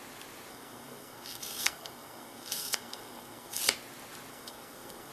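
Small scissors snipping through a rubber stamp mounted on cling foam: three cuts, starting about one and a half seconds in and roughly a second apart, each a brief rasp ending in a sharp click as the blades close.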